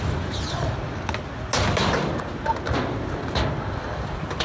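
Skateboard wheels rolling on a ramp, with several sharp clacks of the board; the loudest pair comes about one and a half seconds in.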